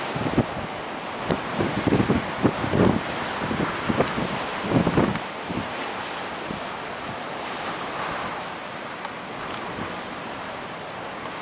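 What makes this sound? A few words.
wind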